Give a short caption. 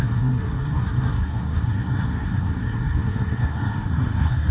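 CSX diesel locomotives pulling a freight train, their engine rumble growing steadily louder as they approach.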